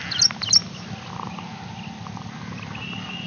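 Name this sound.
bird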